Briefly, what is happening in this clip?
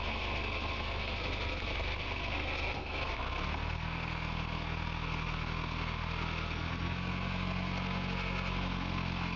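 John Deere 2355 tractor's diesel engine running under way on a test drive after a clutch replacement, heard from inside the cab, its engine speed rising and falling several times.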